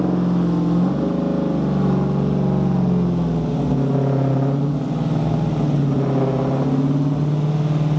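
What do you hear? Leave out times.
LS3 V8 in a Nissan 350Z, breathing through a custom dual 3-inch stainless exhaust with a homemade X-pipe and resonators. A brief starter whine.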